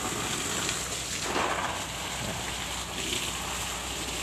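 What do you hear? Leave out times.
Water jetting from a garden hose and splashing onto the soil at the base of banana and young palm plants, a steady spattering.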